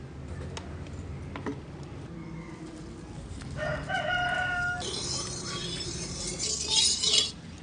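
A rooster crows once, about three and a half seconds in, followed by a couple of seconds of loud hissing noise and a short burst of noise near the end.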